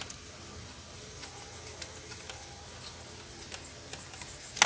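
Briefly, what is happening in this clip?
Scattered sharp plastic clicks and taps of a screwdriver and hands working on an opened laptop's case.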